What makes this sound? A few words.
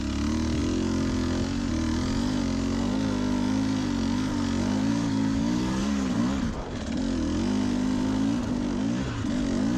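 dirt bike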